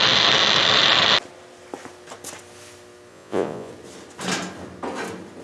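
Arc welding on the kart's steel tube frame, a steady loud crackling hiss that cuts off abruptly under one and a half seconds in. Then a few faint clicks, followed from about three and a half seconds in by short bursts of shuffling and light knocks as a person climbs into the rusty steel wheelbarrow-bucket seat of the go-kart chassis.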